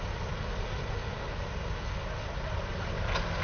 Taipei, Taiwan - The construction site
The construction site, Rode NT4+Zoom H4n
10 December 2011, ~11:00